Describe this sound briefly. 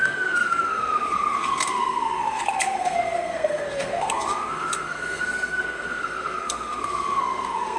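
Emergency vehicle siren wailing.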